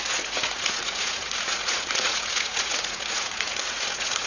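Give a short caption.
Plastic being crinkled and crumpled.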